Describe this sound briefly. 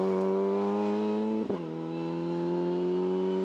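Opel Adam rally car engine revving hard through its gears, the pitch climbing and falling again and again as it brakes and accelerates through bends; the sound breaks off and resumes several times.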